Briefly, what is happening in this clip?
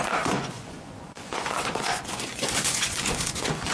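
Hands unpacking small accessories: clear plastic bags rustling and crinkling, with scattered clicks and taps as small parts are picked up and set down on a table.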